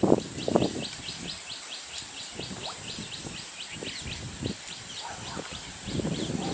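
A bird calling in a fast, even run of short high notes, about four a second, fading toward the end. Low rumbling noise, louder than the calls, comes at the start and again near the end.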